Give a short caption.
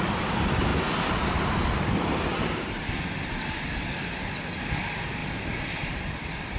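Boeing 737 twin CFM56 jet engines running at low taxi thrust, a steady jet whine and rush.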